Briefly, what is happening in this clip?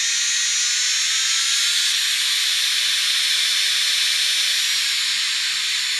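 A click.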